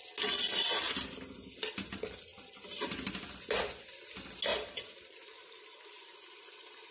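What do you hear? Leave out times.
Slotted metal spatula scraping and clinking against the sides and bottom of an aluminium pressure cooker as mutton and tomatoes are stirred, in irregular strokes, over a steady sizzle of frying on a high flame.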